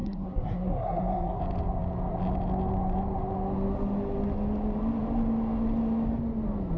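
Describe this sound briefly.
Honda Civic Type R FK8's 2.0-litre turbocharged four-cylinder engine pulling hard, heard from inside the cabin over loud tyre and wind noise.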